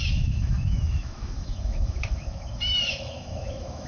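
A bird gives two short calls about three seconds apart, over a low rumble, with a single sharp click between the calls.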